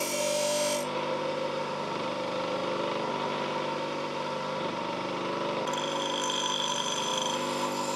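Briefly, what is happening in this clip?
A power tool runs steadily under load while easing the fit between the forged sickle's tang and its wooden handle.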